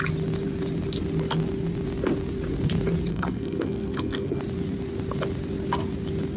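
Close-up mouth sounds of chewing dry grey clay chunks: scattered sharp crunches and crackles, two of them louder, about two seconds in and near the end. A steady low hum runs underneath.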